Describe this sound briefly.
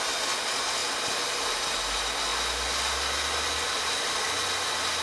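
Goulds electric water pump running steadily, a continuous motor whine and rush of water. Its pressure switch contacts hold closed with no sparking or bouncing.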